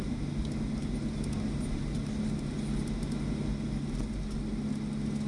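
Steady cabin noise of a jet airliner rolling on the runway after landing, heard from inside the cabin: a low rumble with an even engine hum.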